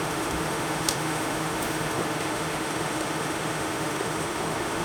Soundscapes > Urban
Splott - Ambience Engine Noise Cars Vans Birds Train - Railway Street
fieldrecording, splott, wales